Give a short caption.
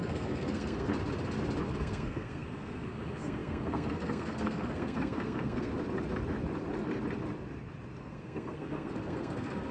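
Hitachi Zaxis 300 excavator tracking.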